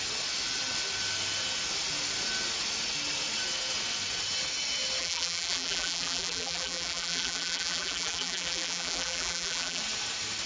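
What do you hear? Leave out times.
CNC milling machine cutting an aluminum block with an end mill: a steady hissing cut with a thin high whine that comes and goes.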